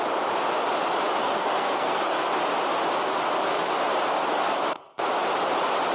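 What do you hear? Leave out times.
Amateur radio receiver hissing with static on an open channel, with no voice reply coming through from the International Space Station.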